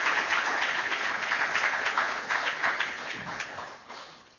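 Congregation applauding in a church sanctuary, the clapping thinning out and dying away near the end.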